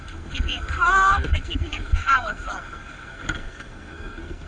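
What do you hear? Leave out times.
Rowing shell under way.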